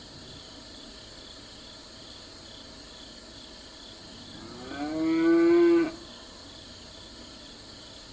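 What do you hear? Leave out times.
Cattle mooing.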